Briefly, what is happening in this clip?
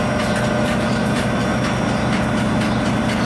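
A steady mechanical hum with faint, fast ticking running through it.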